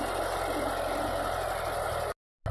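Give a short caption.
Car engine of a homemade mini front loader running as the machine works and drives.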